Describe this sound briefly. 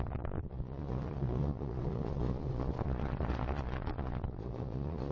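Mack Rides spinning roller coaster car running along steel track.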